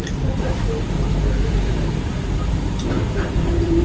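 Low, steady rumble of background noise with a few faint ticks, and a faint steady hum that comes in about three seconds in.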